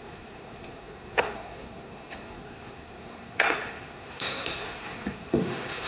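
A few sparse, light clicks and taps of a metal chalice and paten being handled on the altar, the sharpest about four seconds in, over a faint steady hum in a near-silent church.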